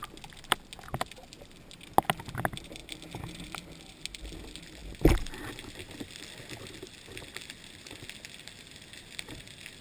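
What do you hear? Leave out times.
Underwater sound heard through a camera housing.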